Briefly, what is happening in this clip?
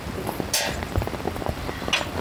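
Rain falling, with many scattered drops tapping on a surface over a steady hiss.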